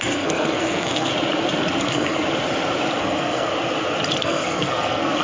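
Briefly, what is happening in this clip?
Steady fan-like hiss with a few light clicks and small wet sounds as peeled pointed gourd pieces go into a steel bowl of water.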